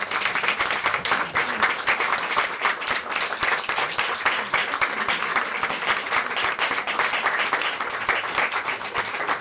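Audience applauding, many people clapping at once. It starts suddenly and keeps up at an even level.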